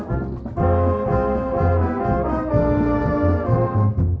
Wilhelm-Kuhr-Straße, Berlin, Germany - Freier Bläser Chor Berlin: the brass bands easter concert
The Freier Bläser Chor Berlin has been in existence since 1926 - the oldest brass band in Berlin. This 2pm concert, in the Bürgerpark Rosengarten Pavilion, took place in beautiful, warm, sunny spring weather.
20 April 2019